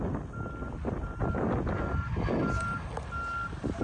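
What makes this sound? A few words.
reversing alarm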